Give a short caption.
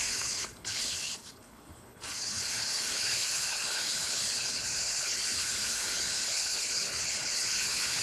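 Coil gun hissing as it sprays foaming cleaner onto a dirty air-conditioner condenser coil.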